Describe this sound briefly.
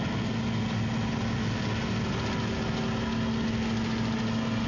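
Tractor engine running at a steady speed with an unchanging low drone during silage harvesting.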